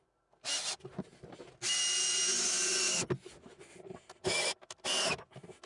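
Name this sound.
cordless drill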